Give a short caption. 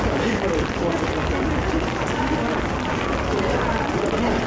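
Wet city street ambience: footsteps on rain-soaked paving, passers-by talking in the background, and a steady hiss of rain and wet surfaces.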